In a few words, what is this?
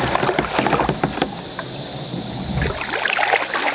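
kayak paddling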